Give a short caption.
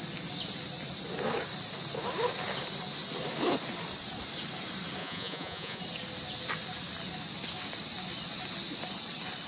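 A steady, high-pitched insect chorus fills the background without a break, with a few faint clicks and rustles scattered through it.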